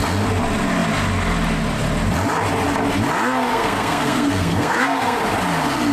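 Porsche 991.1 Targa 4S naturally aspirated flat-six, just started, running at idle and then revved several times, each blip rising and falling in pitch.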